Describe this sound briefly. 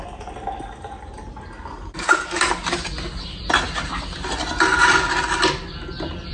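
Clicks, taps and rustles of a baby bottle being made up from a tin of powdered formula: the plastic lid and scoop knocking, the foil liner rustling.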